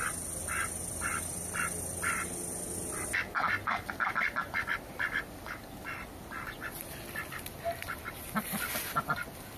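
A group of domestic ducks quacking in short, repeated calls, with a louder, faster cluster of quacks about three and a half seconds in, then scattered quacks.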